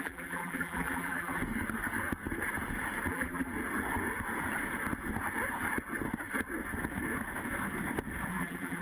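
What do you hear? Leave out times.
Dogsled runners sliding uphill over snow: a steady, loud scraping hiss, with wind rumbling on the microphone.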